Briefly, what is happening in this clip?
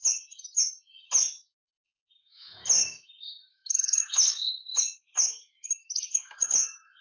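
Orange-headed thrush (kemade) giving its 'nembak' shot calls: short, sharp, very high notes.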